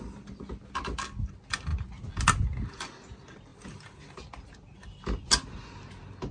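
Small metallic clicks and ticks of needle-nose pliers working a cotter pin out of a throttle linkage, irregular and quiet, with the sharpest clicks about two and five seconds in.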